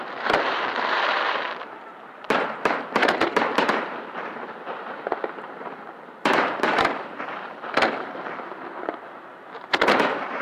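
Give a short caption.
Aerial fireworks shells bursting overhead during a display.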